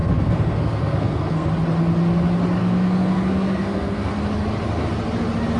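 Sharp twin-tub washing machine running its wash cycle with water in the tub: a steady motor hum that creeps slightly higher in pitch over the last few seconds.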